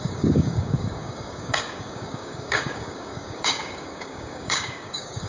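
Four sharp hammer strikes about a second apart, followed by a fainter fifth near the end.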